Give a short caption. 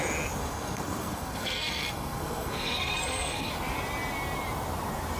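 Several short, wavering bleat-like animal calls.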